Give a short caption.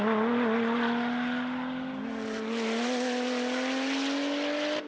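Supercharged V6 Lotus Exige rally car driven hard, heard from the roadside in a string of short passes.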